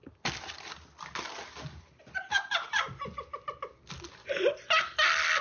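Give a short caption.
Teenage boys laughing loudly.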